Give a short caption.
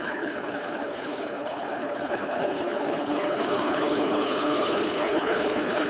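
Henglong 1/16 RC M1A2 Abrams model tank running.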